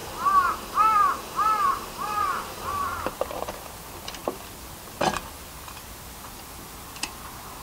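A crow cawing about five times in a row, fading, followed by a few light metallic clicks from the mess tin's aluminium lid being handled and lifted off, the sharpest about five seconds in.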